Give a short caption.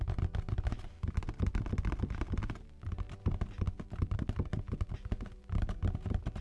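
Fingertips tapping rapidly on a cardboard shipping box: a fast, continuous patter of taps with a few brief pauses.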